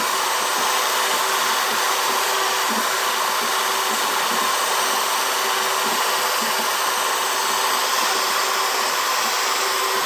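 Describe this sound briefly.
CNC router spindle motor running at a steady high speed while its bit carves letters into a plywood plaque. It is a constant, even motor whine with cutting noise.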